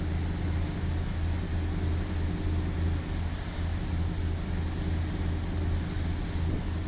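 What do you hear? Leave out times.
Steady low drone of marine engines, mixed with wind and the rush of water from a fast boat's wake.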